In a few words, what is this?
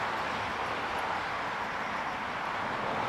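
background noise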